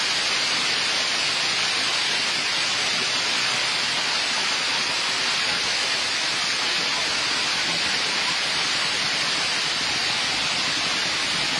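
Steady rushing hiss of heavy rain mixed with volcanic ashfall as the Mt. Bulusan eruption cloud sweeps over trees and corrugated metal roofs.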